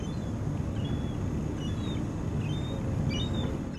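Outdoor background noise, a steady low rumble, with many faint, short, high bird chirps scattered through it.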